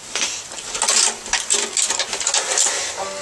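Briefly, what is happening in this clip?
Handling noise from a person moving about close to the microphone.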